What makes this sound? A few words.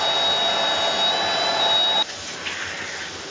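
CNC router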